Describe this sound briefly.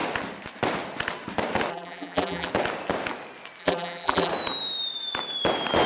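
Fireworks going off: rapid crackling bangs of firecrackers throughout.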